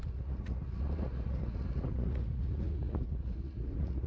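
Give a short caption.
Wind buffeting the microphone on a moving bike: a loud, uneven low rumble with a few short clicks scattered through it.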